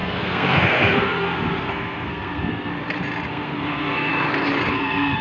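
KTM motorcycle engine running while riding along a road, with wind noise on the microphone and a louder rush of noise about a second in.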